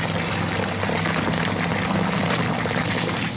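Water running steadily through a garden hose hooked to the well's hose bib, flushing the well. It drops away sharply at the very end.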